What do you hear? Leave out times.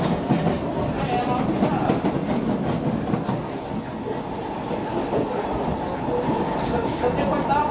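Inside a Kawasaki C151B metro train car under way: a steady rumble of wheels and running gear on the track.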